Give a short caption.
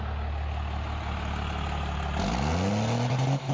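P-pumped Cummins diesel engine idling.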